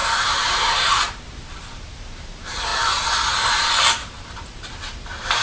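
Kohetsu Aogami Super kitchen knife slicing through a sheet of paper in three long strokes, each a dry hissing rasp of about a second and a half. It is a paper-cutting test of the freshly sharpened edge for chips.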